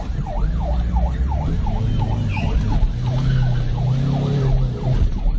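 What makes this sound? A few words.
police siren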